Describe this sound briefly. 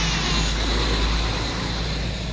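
Diesel engine of a DAF XF articulated lorry running with a deep rumble as the truck passes close by, fading steadily as it pulls away.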